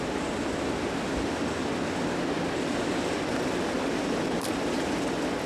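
Steady rushing of water circulating in live-seafood holding tanks, with a faint low hum underneath and a single short click about three-quarters of the way through.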